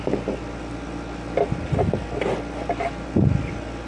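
Light handling noises on a workbench: a few small taps and rustles as sticky tape is pressed over LEDs on a circuit board, with a duller knock near the end. A steady low hum runs underneath.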